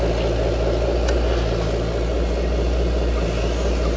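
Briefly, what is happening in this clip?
Hydraulic pump of a large radio-controlled Caterpillar excavator running steadily.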